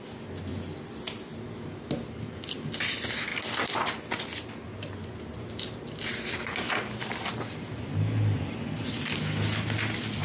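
Paper pages of a spiral-bound book being handled and turned, faint rustling in three short bouts.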